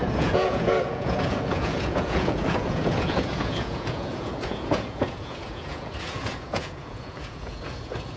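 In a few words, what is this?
steam train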